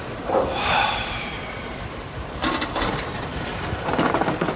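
Bowling-centre ambience: a short voice-like call about half a second in, then a sharp knock about two and a half seconds in and a cluster of clattering knocks near five seconds.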